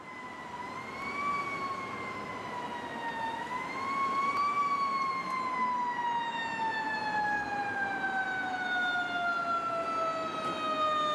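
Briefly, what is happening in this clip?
Fire engine siren wailing on an emergency response: its pitch climbs.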